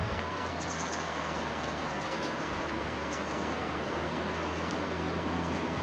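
River water rushing steadily, with a few short, high bird chirps about half a second in and again a few times later, over a low steady hum.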